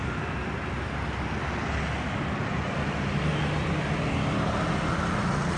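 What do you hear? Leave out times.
Road traffic going by: motorcycle and truck engines and tyre noise, a steady mix with a low engine rumble.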